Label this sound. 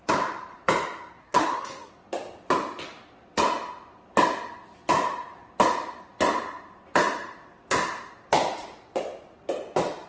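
pickleball paddle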